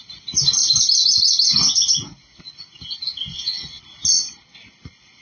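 Birdsong from a bird-watching video played through small desktop speakers: a fast, high trill of rapidly repeated notes lasting about a second and a half, then a few scattered chirps and a short, high call about four seconds in.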